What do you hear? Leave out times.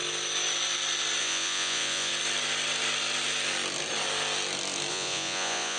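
DeWalt DCS335B cordless barrel-grip jigsaw cutting a curve through 1¼-inch maple: the motor and reciprocating blade run steadily under load.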